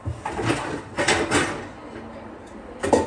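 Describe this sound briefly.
A few short clattery, rustling bursts from small plastic jelly-fruit cups being handled and the jelly eaten.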